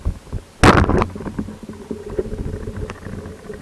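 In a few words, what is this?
speargun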